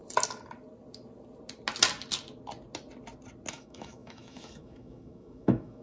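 Scattered light clicks and taps from handling a measuring spoon and a bottle of vanilla extract, with a duller knock near the end.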